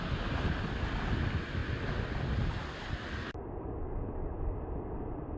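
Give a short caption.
Sea surf washing and breaking over a rock ledge, with wind buffeting the microphone.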